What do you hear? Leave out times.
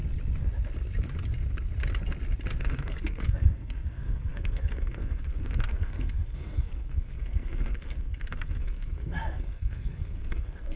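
Mountain bike riding down a rocky trail, heard from a camera on the rider or bike: a constant low rumble of tyres and wind on the microphone, with a continual clatter and rattle as the wheels hit rocks.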